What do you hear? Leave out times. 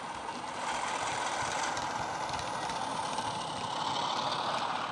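Class 33 diesel engine sound, the Sulzer eight-cylinder, played by a model locomotive's DCC sound decoder through a small bass-enhanced speaker as the model runs under power. The engine note rises and falls, and the model's wheels click and rattle on the track.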